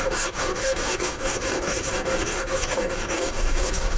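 Whetstone on a guided knife sharpener stroked quickly back and forth along a clamped folding knife's S35VN steel blade: an even, rhythmic rasping of several strokes a second, with a thin steady ring under it.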